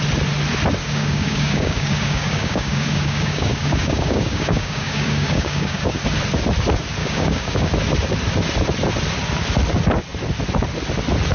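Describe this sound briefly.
Motorboat underway towing a tube: wind buffeting the microphone over the boat's steady engine hum and the rushing wash of its wake.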